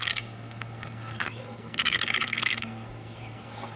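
A small animal hidden in a log pile gnawing on wood: two short bursts of rapid scratchy ticking, the second about two seconds in, with a single sharp click between them.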